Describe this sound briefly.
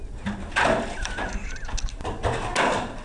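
Homemade swords whacking homemade shields and body armor in a mock sword fight: about six sharp, irregular blows.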